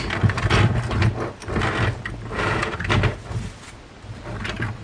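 Scattered plastic clicks and light scraping of a 3D-printed silk PLA articulated eagle's parts being handled, its wings being worked at their joints.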